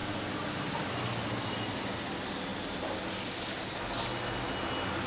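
Street ambience: a steady low hum of traffic, with short, high bird chirps repeating about once a second.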